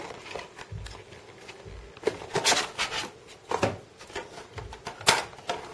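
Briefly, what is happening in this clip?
Cardboard box and clear plastic blister pack being handled and opened: irregular clicks, crackles and scrapes of card and stiff plastic.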